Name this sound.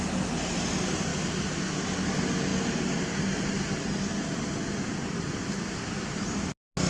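vehicle engine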